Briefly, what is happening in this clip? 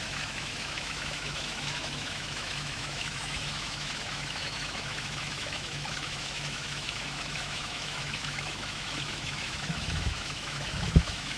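Small garden waterfall: water pouring from a wooden chute and splashing steadily into a pond.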